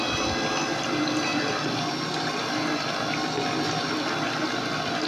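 Electric vertical slow juicer running steadily, its motor giving a constant hum with several held tones, while a thin stream of carrot juice splashes into a plastic jug.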